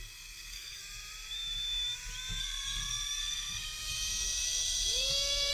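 Zipline trolley pulleys running along a steel cable, a whine that rises slowly in pitch as the rider picks up speed, with a rushing wind hiss that grows louder. A second, steadier tone joins about four and a half seconds in.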